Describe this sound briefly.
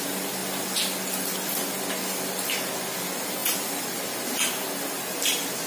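Mouth chewing food with wet lip smacks.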